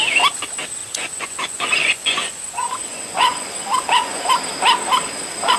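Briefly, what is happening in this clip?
White-breasted waterhen calling.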